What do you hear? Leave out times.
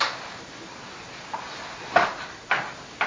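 Stroller frame clicking and knocking as it is handled and turned over during assembly: about half a dozen sharp clicks.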